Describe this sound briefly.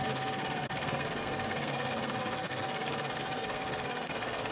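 Steady mechanical whirr with a constant hum, typical of a film projector running while a silent home movie is played back.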